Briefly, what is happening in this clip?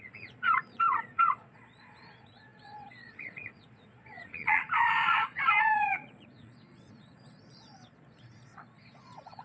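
Backyard poultry calling.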